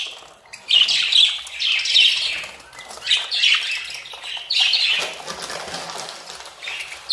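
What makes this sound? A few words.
budgerigar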